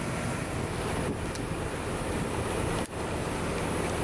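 American Standard R-22 outdoor condensing unit running steadily in cooling: compressor hum under the rush of the condenser fan, with a brief dropout about three seconds in.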